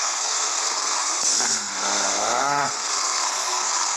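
Steady, loud rushing wind-like noise from a snow-and-slingshot filter effect, with a sharp click about one and a half seconds in. Over it a man gives a drawn-out cry that rises and then falls. The noise cuts off abruptly near the end.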